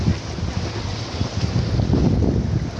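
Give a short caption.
Wind buffeting the microphone of a phone riding in a moving safari jeep, in gusts that swell and fade, over the low rumble of the vehicle on a dirt track.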